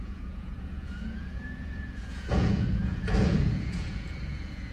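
Front-loading garbage truck lifting a dumpster over its cab, heard through a car window: a steady diesel engine rumble, a faint whine that rises and falls about a second in, then two loud thuds about two and a half and three and a half seconds in.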